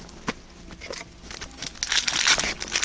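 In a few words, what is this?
foil wrapper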